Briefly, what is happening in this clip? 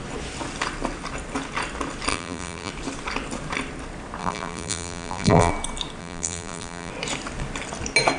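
Close-miked eating of stir-fried cheese-vegetable gopchang: chewing and mouth sounds mixed with chopsticks clicking against the plastic food containers.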